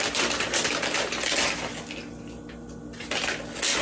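Plastic zip-top bag crinkling and rustling as shredded cheddar cheese is shaken out of it into a mixing bowl, in quick rustles that die down about two seconds in, with one more rustle near the end.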